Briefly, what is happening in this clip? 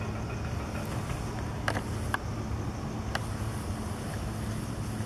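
Steady low hum, like a motor or engine running.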